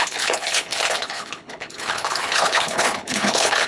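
Clear plastic wrapping crinkling as hands peel it off a small toy figure: a dense run of crackles with a brief lull about one and a half seconds in.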